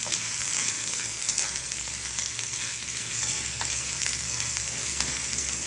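Okra pieces with garlic sizzling in hot oil in a wok, a spatula stirring and tossing them with scattered light scrapes and clicks against the pan.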